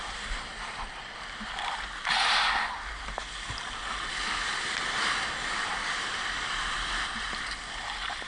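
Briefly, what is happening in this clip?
Water rushing and hissing past a surfboard-mounted camera as the board rides a wave.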